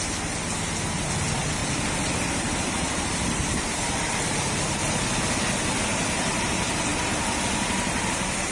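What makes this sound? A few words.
rain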